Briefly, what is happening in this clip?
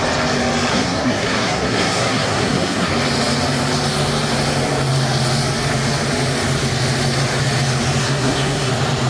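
USRA B-Modified dirt-track race cars running at race speed, a loud, continuous engine sound whose pitch rises and falls slightly as they circle the track.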